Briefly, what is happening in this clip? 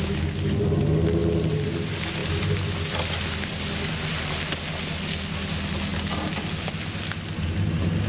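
Chevrolet Silverado 2500HD pickup's engine running as the truck drives slowly, its pitch rising and falling, while the tyres crackle over dry leaves and twigs.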